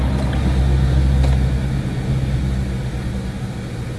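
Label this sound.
rumble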